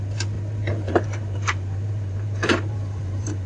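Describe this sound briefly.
HP Ink Tank 315 printer starting up again after a new printhead has been fitted: its mechanism gives a run of irregular sharp clicks and ticks over a steady low hum.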